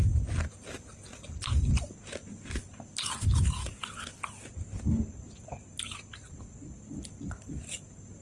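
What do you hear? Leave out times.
Close-miked chewing and crunching of powdery freezer frost.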